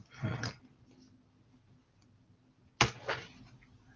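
A few faint keystrokes on a computer keyboard as a spreadsheet formula is typed: a small click and a soft rustle within the first second, then two sharper clicks about three seconds in.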